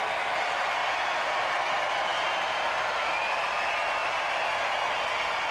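Crowd noise: a steady din of many voices with no break or swell.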